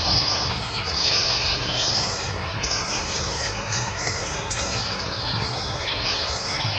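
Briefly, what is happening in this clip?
Several songbirds singing at once.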